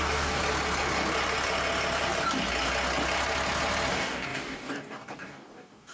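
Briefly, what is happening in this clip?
Engine of a Mitsubishi Fuso rental box truck running steadily as the truck is driven and manoeuvred into place.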